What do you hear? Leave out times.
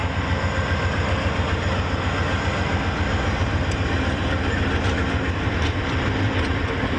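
VIA Rail GE P42DC diesel locomotive approaching and running past at close range.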